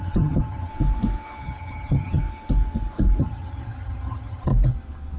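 Computer keyboard typing: irregular keystrokes, each a dull thud with a click on top, ending in one louder keystroke near the end, followed by a steady low hum.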